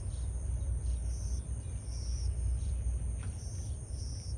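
Outdoor ambience: a steady low rumble, with insects chirping in short high bursts about once a second over a faint steady high whine.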